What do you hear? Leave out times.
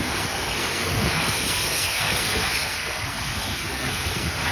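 Self-serve car wash high-pressure wand spraying water onto a car's bodywork: a steady hiss of spray.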